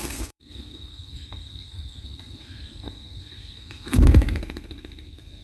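A faint, steady, high insect trill, broken about three and a half seconds in by one loud, short, low thump.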